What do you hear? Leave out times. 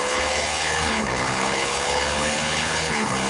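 Yamaha YZF-R7's parallel-twin engine running through a Vandemon titanium exhaust with a carbon-fibre muffler.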